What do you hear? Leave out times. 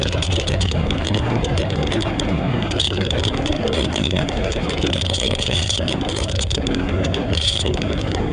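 Steady wind and road noise from a two-wheeler on the move, with a constant low hum. A high insect buzz comes and goes several times over the top.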